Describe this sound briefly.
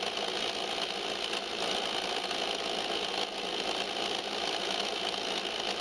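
Tamiya Ford F350 4x4 RC truck's electric motor and gearbox running steadily with a constant whine. It is recorded close up from a camera strapped onto the truck's body.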